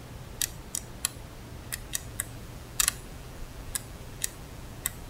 Sound effects > Objects / House appliances
A hand turbine radio dial turn ratcheting.